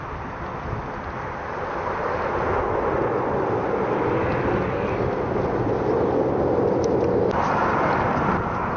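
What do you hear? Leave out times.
A high-wing twin-turboprop airliner running on the runway.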